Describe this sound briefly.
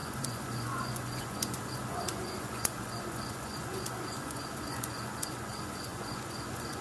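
A cricket chirping steadily in an even, high-pitched pulse, with scattered small crackles and pops from a fire burning a small effigy in a fireplace.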